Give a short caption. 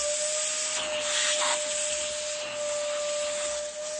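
A stiff bristle brush scrubs a foamed rubber boot sole in rapid back-and-forth strokes.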